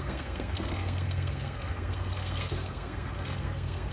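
Kitchen tongs clicking and tapping faintly against a Ninja air fryer basket as breaded cod pieces are turned over, a few scattered light clicks over a steady low hum.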